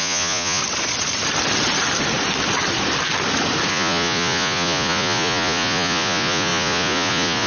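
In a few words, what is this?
water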